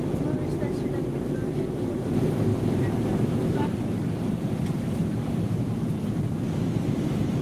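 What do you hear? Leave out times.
Steady, loud cabin roar of an airliner in flight: engine and airflow noise heard from inside the passenger cabin, deep and unbroken.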